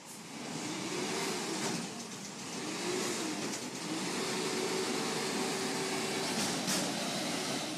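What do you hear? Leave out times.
Front-loader garbage truck's diesel engine revving to drive the hydraulic lift arms as they raise a steel dumpster over the cab and tip it, with loud metal bangs and clanks from the container as it empties into the hopper.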